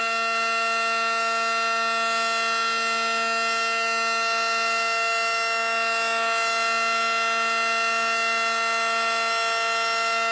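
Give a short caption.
Outdoor civil-defense warning siren winding up.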